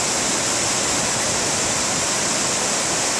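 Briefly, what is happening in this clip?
River in flood: muddy floodwater rushing down a stepped concrete channel, a steady, loud, unbroken rush of water.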